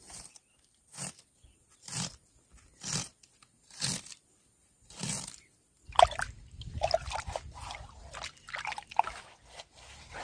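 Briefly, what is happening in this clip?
Hand-peeling garlic cloves.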